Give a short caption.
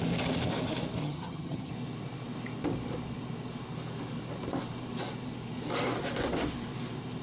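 Plastic gallon water jug being handled on a tabletop after pouring water into a glass terrarium.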